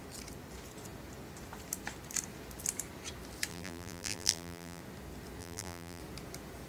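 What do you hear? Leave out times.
Plastic screen-protector film and its backing liner being peeled and handled on a smartphone: scattered small clicks and crackles in irregular clusters over a steady low hum.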